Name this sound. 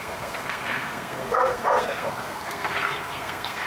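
dog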